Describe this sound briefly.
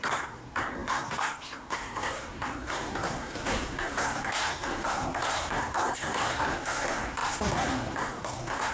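Table tennis rally: the plastic ball clicks sharply off the paddles and the table in quick succession, over a low steady hum.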